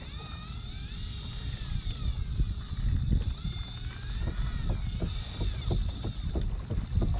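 Wind buffeting the microphone over water sloshing around a small fishing boat, with faint wavering high squeals and a run of short knocks from handling gear in the second half.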